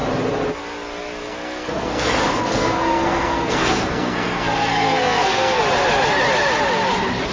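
V8 stock-car engines running at racing speed, with several sharp bangs as the cars slam into each other door to door, and tires squealing and skidding.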